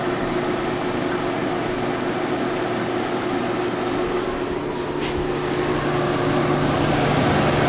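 Steady machine whir and hum from the fans and cooler of a TIG welding setup, with a few light clicks from the gas regulator and hoses being handled.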